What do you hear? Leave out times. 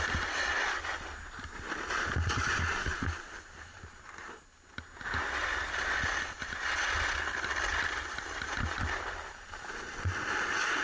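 Sliding down a snow piste.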